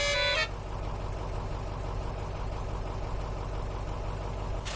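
A multi-note vehicle horn sounding in stepped tones, cutting off about half a second in. Then a steady engine-like running sound with a low hum, until the horn comes back near the end.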